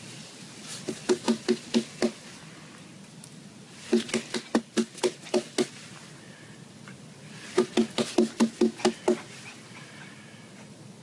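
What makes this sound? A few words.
knocking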